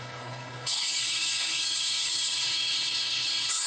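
A handheld power tool spins up a cutter about a second in and runs with a loud, high, steady whine as it cuts a hole into the steel exhaust ahead of the catalytic converter for an O2 sensor bung. It gets louder a little before the end.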